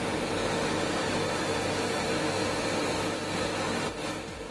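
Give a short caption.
Drill press motor and a dust-extraction vacuum running together as a steady, loud whooshing hum, while the bit drills the pin hole through the knuckles of a wooden hinge.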